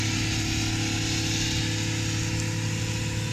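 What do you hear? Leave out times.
Big Bud articulated tractor's big diesel engine running steadily under load as it pulls a wide moldboard plow past.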